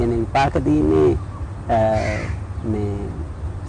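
A man speaking Sinhala, with a short bird call, a crow's caw, about two seconds in.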